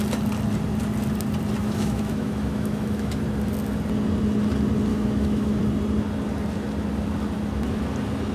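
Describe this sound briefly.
Steady mechanical hum of griddle-stall kitchen equipment, a constant low tone over a rumble.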